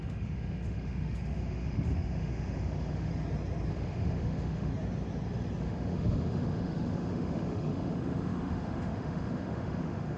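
SEPTA wash train's diesel engines idling with a steady low drone and hum.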